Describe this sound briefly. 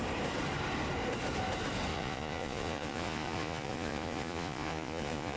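KRL Commuter Line electric commuter trains passing on the line: a continuous loud rumble and rail noise of the wheels on the track.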